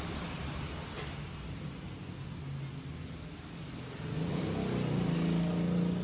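Motor vehicle engine running over a steady low traffic rumble, swelling louder and rising a little in pitch from about four seconds in, then dropping away just before the end.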